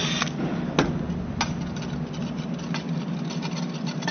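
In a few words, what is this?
cordless drill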